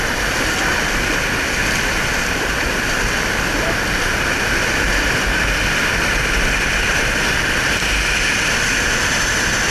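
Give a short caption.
River water rushing and churning around an inflatable raft, slowly growing louder, with a few short splashes along the way.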